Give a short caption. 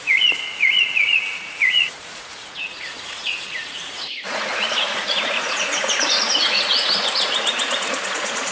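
Birds chirping in short bursts over a quiet background.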